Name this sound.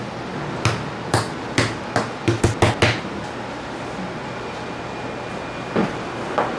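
dough handling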